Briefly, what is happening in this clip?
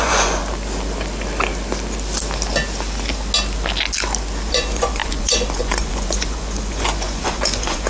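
Close-up chewing of a KFC crispy chicken burger, with many small wet crunches and clicks as the breaded fillet and bun are chewed.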